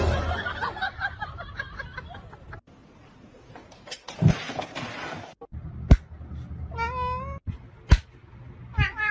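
Domestic cats meowing: two drawn-out, wavering meows in the second half, each preceded by a sharp knock.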